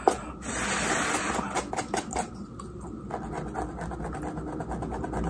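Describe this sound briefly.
Plastic comb scratching across a mannequin head's scalp and hair in runs of quick short strokes, with pauses between the runs.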